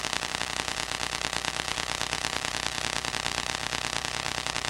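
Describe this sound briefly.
Steady hiss with a faint electrical hum and nothing else, no sound events: the noise floor of a silent home-movie film transfer.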